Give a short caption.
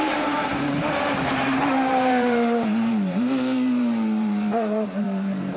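Small racing hatchback engines revving hard through tight cone chicanes, the pitch climbing and dropping again and again as the drivers lift off, brake and accelerate. Three separate passes are heard.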